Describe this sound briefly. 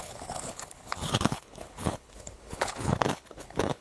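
A person biting and chewing a clump of granular crushed ice.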